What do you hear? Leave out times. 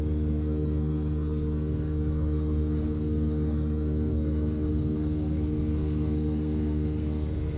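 Cessna 152's four-cylinder Lycoming O-235 engine and propeller droning steadily in cruise, heard from inside the cabin.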